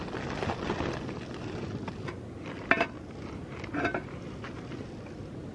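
Two light clinks of kitchen utensils against a bowl or pot, about three and four seconds in, over a steady hiss.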